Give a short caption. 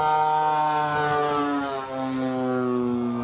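The 55cc two-stroke gas engine and propeller of a giant-scale RC Extra 300 aerobatic plane, running steadily as the plane flies past overhead.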